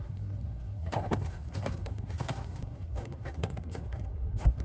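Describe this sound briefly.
Garden soil being tipped from a black plastic pot and scooped with a small hand trowel: scattered scrapes and rustles of soil and plastic.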